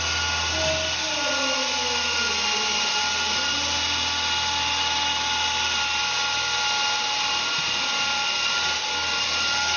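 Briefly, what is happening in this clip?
ESky Honey Bee V2 fixed-pitch electric RC helicopter in flight: a steady high whine from its motors and rotors, holding an even pitch.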